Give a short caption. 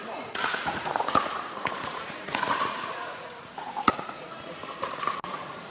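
Pickleball paddles striking a plastic pickleball and the ball bouncing on the court, a string of sharp pops in a large indoor hall, over indistinct voices.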